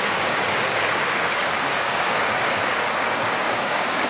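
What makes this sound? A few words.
floodwater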